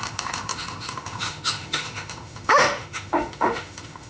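A small long-haired dog gives one loud bark and then two shorter ones near the end, after a run of short clicking and rustling sounds.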